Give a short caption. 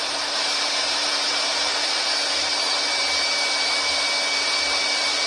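Large old electric drill, fitted with a Versamatic 4400 planetary speed reducer, running at a steady speed with its bit in a board.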